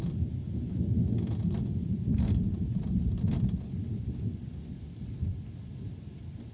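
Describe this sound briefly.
Steady rain with two rolls of thunder.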